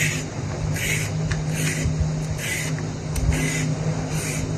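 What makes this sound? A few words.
vegetable peeler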